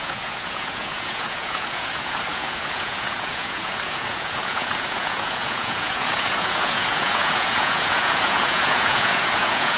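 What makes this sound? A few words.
rain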